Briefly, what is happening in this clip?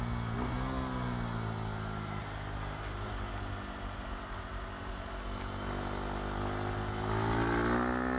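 KTM Duke 390's single-cylinder engine accelerating hard in repeated bursts.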